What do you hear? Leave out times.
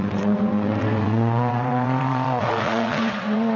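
Twin-turbo flat-six of a tuned Porsche 997 GT2 pulling hard on track.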